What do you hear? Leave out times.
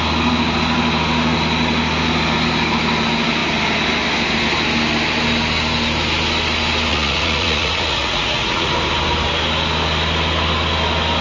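Diesel engines of Mitsubishi Fuso dump trucks running steadily, a deep continuous engine hum with no pauses.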